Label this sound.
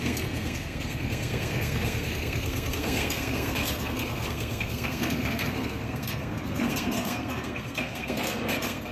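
tractor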